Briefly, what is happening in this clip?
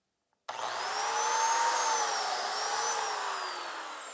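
Biscuit joiner cutting a slot in hardwood. After two light handling clicks.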